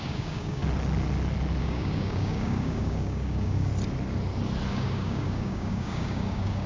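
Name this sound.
rumble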